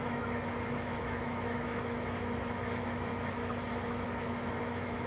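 Through-the-wall hotel air-conditioning unit (PTAC) running: a steady hum over a constant rushing noise.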